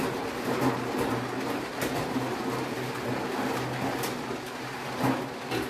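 OVO LUX 8000 egg sorting machine running with a steady hum, with scattered sharp clicks and knocks as eggs move along its conveyor and roll into the sorting lanes. The loudest click comes about four and a half seconds in.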